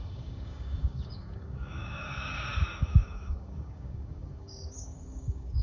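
Wild birds chirping briefly three times, over a low, uneven rumble with a few thumps. A soft hiss lasts about a second and a half, starting about one and a half seconds in.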